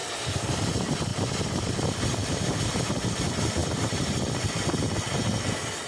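Electric water pump with a stainless-steel housing running steadily under load, pushing water into a pressure tank as the pressure builds toward its 55 PSI cut-off. The running sound grows louder about half a second in and fades near the end.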